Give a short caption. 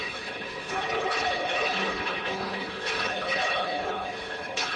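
Murcia Cathedral's bells pealing.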